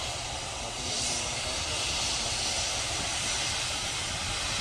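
Jet engines of a twin-engine airliner on its take-off roll, a steady hissing rush that grows a little louder about a second in.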